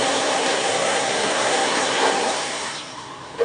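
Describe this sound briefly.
A steady mechanical whine over a hiss, like a small motor running.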